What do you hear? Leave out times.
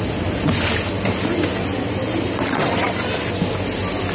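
Subwoofer packaging being handled during unboxing: a few sharp clicks and short rustles over a faint steady hiss.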